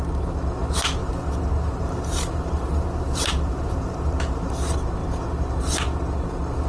Sound effects > Objects / House appliances
TOYMisc-Blue Snowball Microphone, CU Pop Gun, Pumps, No Pop Nicholas Judy TDC
A pop gun pumps without a pop.
foley, Blue-brand, pump